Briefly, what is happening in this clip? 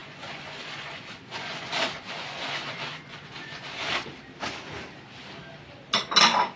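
Newspaper wrapping crinkling and rustling in short bursts as ceramic plates are unwrapped by hand.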